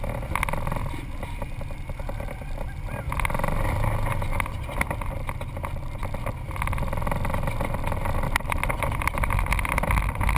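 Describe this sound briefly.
Side-by-side UTV engine running as the vehicle drives a dirt trail, heard from a camera mounted on its hood.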